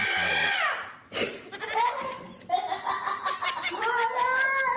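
Domestic cat yowling in long, drawn-out wavering calls at a dog on the other side of a glass door; the first call falls away about a second in, a short sharp knock follows, and a second long yowl runs on.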